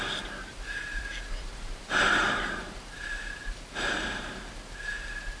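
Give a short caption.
Heavy breathing of an exhausted person close to the microphone, catching his breath after hard exertion.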